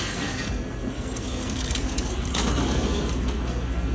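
Airport apron bus running with a low steady engine hum, with mechanical clicks and rattles and a brief hiss at the start.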